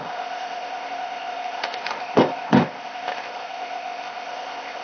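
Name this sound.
metal clanking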